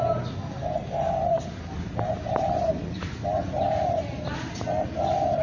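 Spotted dove (tekukur) cooing: a run of repeated low coo phrases, each a short note followed by a longer one, about one phrase every second and a bit.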